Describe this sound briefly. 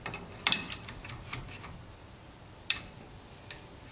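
Adjustable wrench clicking and clinking against the spindle nut of a Ford Ranger front hub as the wheel-bearing nut is tightened.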